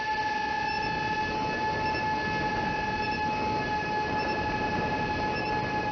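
Heewing Ranger T1's electric motor and pusher propeller running at steady high speed in flight, heard close to the onboard camera: a loud, steady high whine over rushing wind noise.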